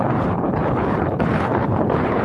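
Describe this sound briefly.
Wind blowing across the microphone.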